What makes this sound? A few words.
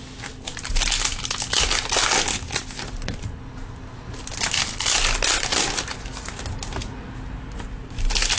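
card pack wrapper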